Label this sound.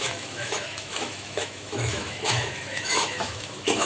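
stirring spatula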